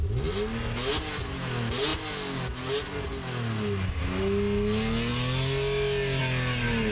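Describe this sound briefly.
BMW M3 E46's naturally aspirated 3.2-litre straight-six free-revved through its quad exhaust with the car standing still.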